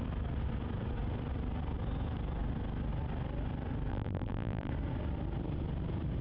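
Engines of a three-aircraft display formation flying overhead: a loud, steady sound without breaks.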